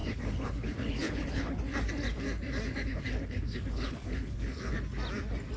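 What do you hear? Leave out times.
A large flock of domestic ducks quacking, many short calls overlapping in a steady, continuous chatter.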